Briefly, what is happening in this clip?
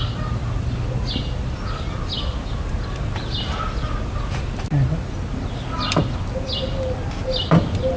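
Dishes and cutlery clinking.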